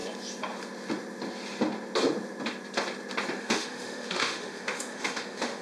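Cloth sheets rustling and flapping as a heap of freshly steamed rice is tipped out of them onto a table, with irregular light knocks over a steady hum.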